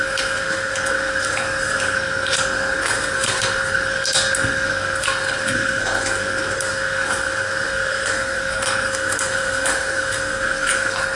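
Eating sounds of two people eating by hand: soft scattered clicks and smacks of chewing, tearing paratha and fingers working in a steel bowl, with a cluster of louder clicks about four seconds in. A steady hum runs underneath.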